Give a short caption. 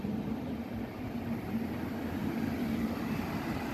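Arriva Alstom Coradia LINT 41 diesel multiple unit passing close by, its diesel engine rumbling along with wheel-on-rail noise.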